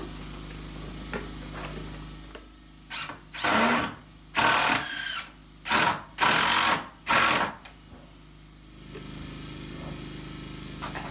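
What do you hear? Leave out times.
Cordless drill driving screws into wooden boards.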